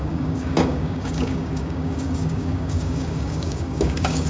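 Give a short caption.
Split wooden boards clacking and knocking as they are dropped and stacked onto charcoal briquettes in the grill trough.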